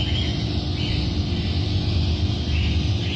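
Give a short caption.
Steady hum and bubbling hiss of an aquarium air pump driving a sponge filter.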